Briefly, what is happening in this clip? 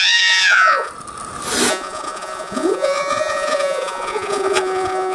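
Cat yowling in a tense standoff.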